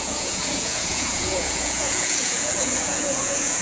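Steady hiss and low hum of a metro train standing at the platform with its doors open; the low hum drops away about two seconds in. Faint voices underneath.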